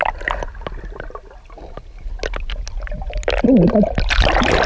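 Water heard from a camera held underwater: gurgling and small clicks, building about three and a half seconds in into a loud churning rush of water as a large wels catfish, stroked by a hand, stirs and pushes off.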